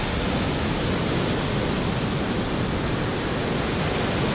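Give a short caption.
Small waves breaking and washing up a sandy beach, with wind rumbling on the microphone.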